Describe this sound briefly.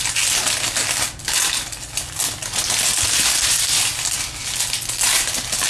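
Foil wrappers of Bowman baseball card packs being torn open and crinkled by hand.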